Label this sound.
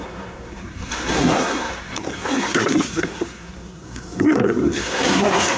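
sea waves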